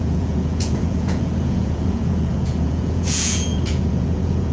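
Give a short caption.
New Flyer XN40 natural-gas city bus running, heard from inside the cabin as a steady low engine and road rumble.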